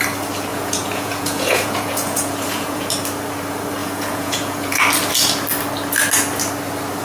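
A monkey cracking and peeling longan shells with its teeth and fingers while pulling fruit from the bunch: scattered small crackling clicks, with a louder run of sharp cracks about four and a half seconds in.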